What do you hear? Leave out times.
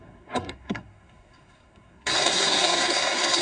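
Mini metal lathe running steadily, a motor whine with a steady high tone, while a carbide insert tool turns a steel disc.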